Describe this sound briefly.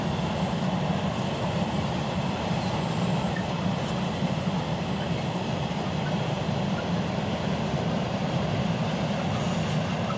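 A long rake of empty steel-carrying freight wagons rolling past with a steady rumble and clatter of wheels on rail.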